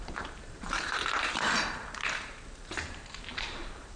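Footsteps and scattered crunching and knocking as someone moves through a room. The loudest is one sharp crunch about one and a half seconds in, followed by a lighter click soon after.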